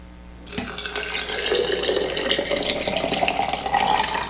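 Salt-water brine poured from a pitcher into a quart glass Ball jar of crushed chilies, ginger and garlic. The steady splashing pour starts about a second in and rises in pitch as the jar fills.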